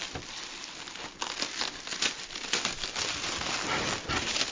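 Clear plastic packing wrap crinkling as it is handled and pulled back from a new plastic grille in its cardboard box: a string of irregular crackles, busier and louder from about one and a half seconds in.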